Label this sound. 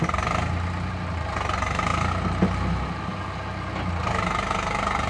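tractor engine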